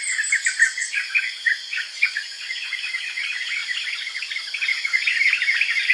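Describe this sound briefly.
Yellow-vented bulbul calling: rapid chirping notes almost without pause, over a steady high insect drone.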